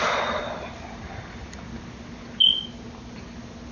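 A woman's sigh, a soft breath fading over about half a second, then a single short, sharp click about two and a half seconds in.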